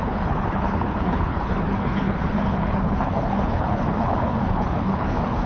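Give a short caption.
City street traffic: a steady low rumble of passing road vehicles.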